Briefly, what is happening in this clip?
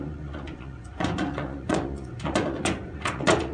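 Irregular clicks and knocks from the Mini's steel rear quarter panel as it is levered into line with locking pliers clamped on its edge.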